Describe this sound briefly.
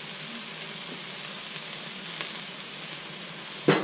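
Vegetables sizzling on a Blackstone flat-top griddle, a steady frying hiss. Metal spatulas scrape and tap on the griddle top.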